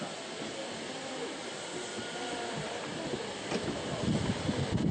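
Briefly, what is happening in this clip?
LNER A3 steam locomotive Flying Scotsman standing with steam hissing steadily.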